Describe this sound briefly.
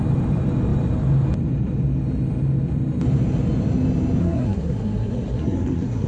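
Steady in-flight cabin noise of a Cessna Citation CJ1+ on approach: the drone of its twin Williams FJ44 turbofans and rushing airflow, with a low steady hum underneath.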